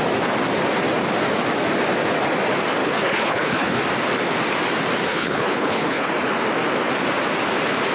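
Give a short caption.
Surf washing up a sandy beach.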